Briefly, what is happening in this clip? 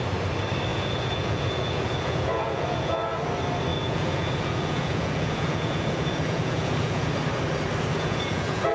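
Sound-equipped HO-scale model diesel locomotive playing its sound-decoder effects through its small speaker.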